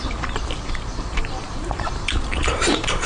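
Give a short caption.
Close-up mouth sounds of a person biting and chewing braised mushrooms.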